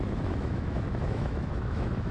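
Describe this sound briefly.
Wind buffeting the microphone of a car-mounted camera while driving, mixed with road and tyre noise: a loud, steady noise strongest in the low end.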